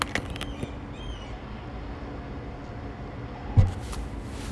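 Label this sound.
guitar case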